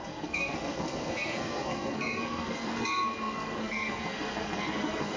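Metra bilevel commuter train passing close by, its wheels rumbling and clattering on the rails, louder from about half a second in. A bell dings steadily about once a second over the train noise.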